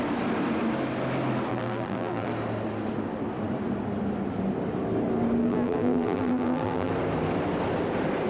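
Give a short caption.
A pack of hobby stock dirt-track race cars with V8 engines running together around the oval, their many engine notes rising and falling as they lap.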